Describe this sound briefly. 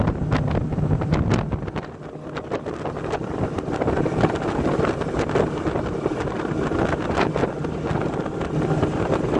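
1989 Hurricane deck boat underway.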